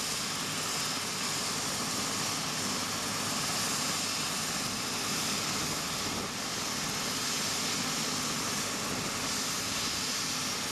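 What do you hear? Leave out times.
MBB/Kawasaki BK 117 helicopter's twin turbine engines running steadily on the ground with the main rotor turning: a constant high turbine whine over the rotor's chop, without change in level.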